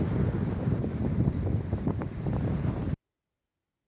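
Wind buffeting a microphone over breaking sea waves on the Baltic shore, loud and steady, played back from a shore video. It cuts off suddenly about three seconds in when playback is paused.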